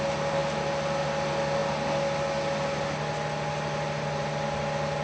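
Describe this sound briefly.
A steady mechanical hum with a few low held tones underneath, without any break.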